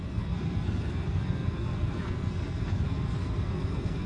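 Steady low rumble inside an airliner cabin on the ground, with a faint click shortly after the start.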